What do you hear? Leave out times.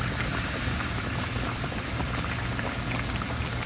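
Fish curry simmering in a pot, its thick gravy bubbling steadily over a low, even hum.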